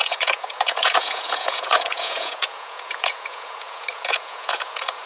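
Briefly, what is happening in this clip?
Cling film crinkling and rustling as hands twist it tight around rolled chicken breasts.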